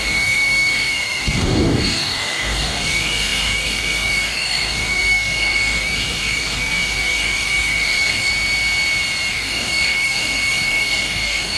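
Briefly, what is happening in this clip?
Jet engines of a jet-powered semi truck running at idle with a steady high-pitched whine.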